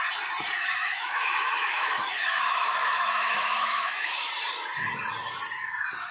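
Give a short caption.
Handheld electric heat gun blowing hot air onto window tint film on glass, heat-shrinking and setting the film's edges. Its fan makes a steady airy rush that shifts a little in pitch, with a few faint low knocks.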